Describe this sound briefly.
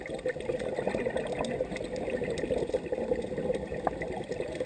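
Scuba diver breathing through a regulator underwater.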